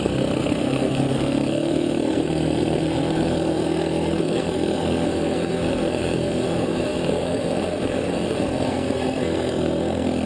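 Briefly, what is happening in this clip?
Engine of a Jaguar ATV quad running under way, heard from the rider's seat, its note wavering up and down with the throttle.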